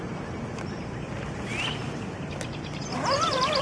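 Birdsong in quiet open-air background: a short rising chirp about two seconds in, then near the end a rapid high trill of chirps together with a lower, wavering call.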